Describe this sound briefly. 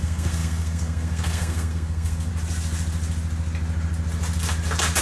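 A steady low machine hum runs throughout. Over it come a few short rustles and crackles of bubble wrap and tape as a knife cuts the wrapping open.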